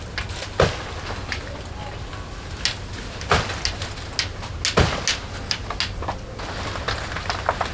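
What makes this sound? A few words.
chopping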